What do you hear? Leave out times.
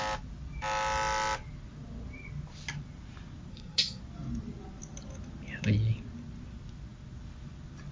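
Home-built push-pull inverter's transformer buzzing in three short bursts.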